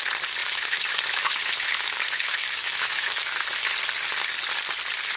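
Battered chicken thigh pieces (karaage) deep-frying in hot oil in a frying pan: a steady sizzle with a dense crackle of many small pops.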